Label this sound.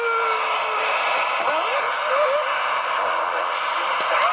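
CB radio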